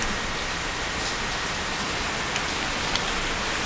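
Steady hiss of the recording's background noise, with no other distinct sound.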